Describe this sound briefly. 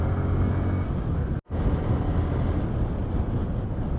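Yamaha R15 V3's 155 cc single-cylinder engine running under way, heard from on the bike as a steady drone.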